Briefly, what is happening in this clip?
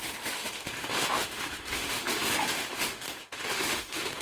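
Wrapping paper rustling and crinkling in irregular bursts as small presents are handled and unwrapped.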